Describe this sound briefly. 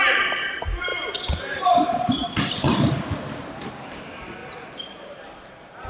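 Dodgeball players shouting calls across a large, echoing gym, with rubber balls thudding on the hardwood floor and one loud ball smack late on.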